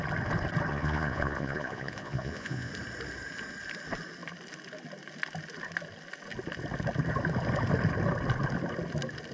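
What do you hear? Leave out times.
Underwater, a scuba diver's regulator exhaling.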